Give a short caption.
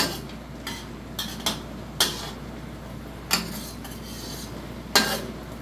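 Spatula scraping and knocking against a metal wok as simmering chicken adobo is stirred: about a dozen sharp scrapes at irregular intervals over a steady sizzle of the sauce.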